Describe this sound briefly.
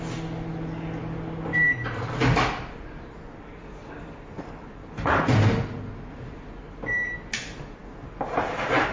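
Microwave oven humming as it runs a defrost cycle.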